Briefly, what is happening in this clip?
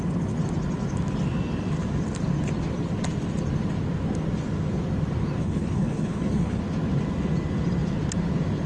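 Steady low rumble of a Great Lakes freighter's machinery as the ship passes close.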